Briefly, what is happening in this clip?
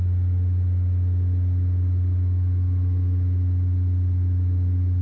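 Bombardier Dash 8 Q400 turboprop heard inside the cabin beside the propeller in the climb after takeoff: a loud, steady, deep propeller drone with a strong low hum and a few higher overtones, unchanging throughout.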